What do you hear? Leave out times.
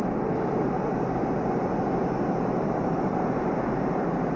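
Boeing 777 jet engines running at taxi power, a steady rumble and hiss.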